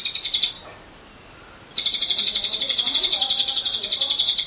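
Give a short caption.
Lovebird singing its long 'ngekek' trill.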